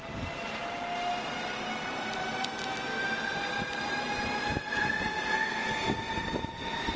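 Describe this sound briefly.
Train noise.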